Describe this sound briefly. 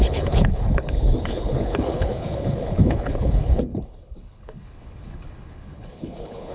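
Wind buffeting the microphone on an open boat, with scattered knocks and rustles of handling on deck.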